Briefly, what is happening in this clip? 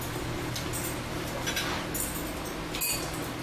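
Close-miked eating sounds: chewing and lip smacking, with irregular fork and plate clinks, over a steady low hum.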